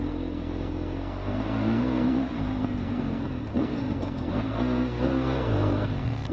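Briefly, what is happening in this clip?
Motocross bike engine heard close up from a camera mounted on the bike, revving up and down over and over as the throttle is worked through turns and straights.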